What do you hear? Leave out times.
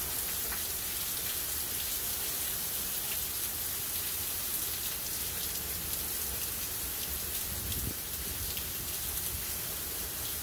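Heavy rain falling steadily, pattering on pavement, cars, grass and leaves.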